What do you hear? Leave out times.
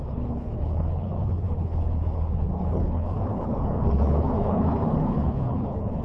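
MAN SL 202 city bus driving under way, heard from inside the passenger cabin: the diesel engine's note rises and falls as the bus speeds up and slows, over steady road noise.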